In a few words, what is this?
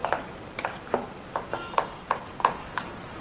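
mixing bowl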